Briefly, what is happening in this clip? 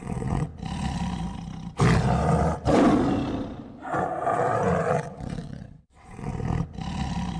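A large animal roaring: a string of deep, rough roars, one after another.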